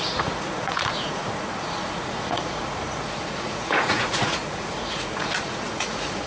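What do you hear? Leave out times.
Light scattered clicks and knocks of handling.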